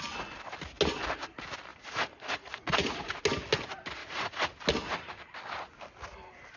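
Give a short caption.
A practice sword striking a tire-padded training post again and again.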